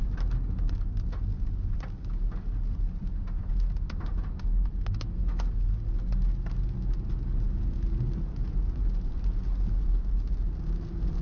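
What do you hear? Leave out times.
Steady low rumble of a car's road and engine noise heard from inside the cabin while driving on a wet road. Scattered irregular ticks of raindrops hit the windscreen.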